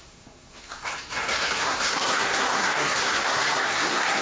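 Audience applauding, the clapping starting about a second in after a brief hush.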